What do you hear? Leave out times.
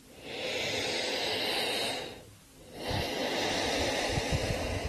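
A woman breathing slowly and faintly.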